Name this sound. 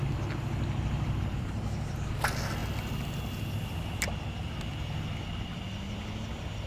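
engine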